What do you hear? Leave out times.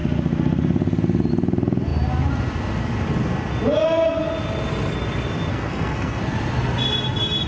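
Street crowd noise: people's voices and shouts over running vehicle engines.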